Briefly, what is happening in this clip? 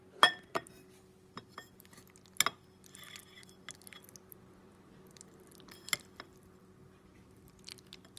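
A spoon clinking against a bowl and plate as chicken salad is scooped and spread: about five sharp clinks spread out.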